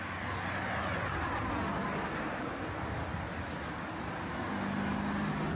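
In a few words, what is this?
car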